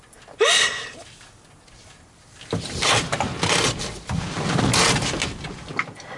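A person crying: a sharp gasping sob with a short rising cry about half a second in, then a few seconds of ragged, heavy breathing from about three seconds in.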